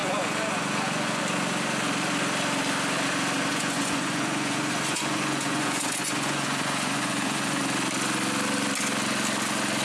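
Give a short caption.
Small engine of a portable water pump running steadily, drawing water out of a flooded excavation through a suction hose.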